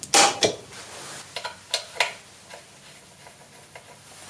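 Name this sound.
metal parts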